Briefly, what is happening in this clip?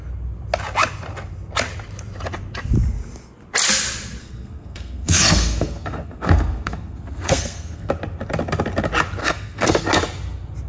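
3D-printed plastic collapsing drill sword being worked by hand: its nested print-in-place blade segments click and clack as they slide and lock.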